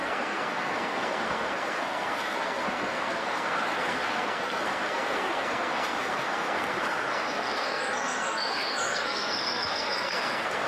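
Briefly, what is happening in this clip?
River water rushing steadily.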